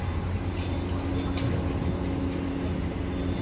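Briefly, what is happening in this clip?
Steady low engine rumble and hum aboard a car ferry, with a few light knocks.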